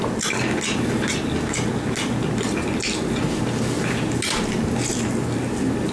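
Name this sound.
chewing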